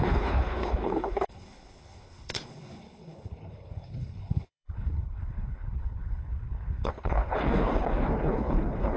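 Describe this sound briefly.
Tannerite explosion blowing apart a 3D-printed model plane.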